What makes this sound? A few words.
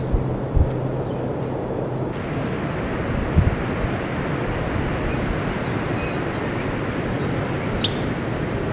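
songbird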